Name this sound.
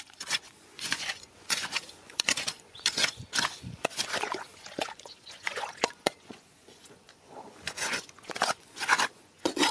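rocks in water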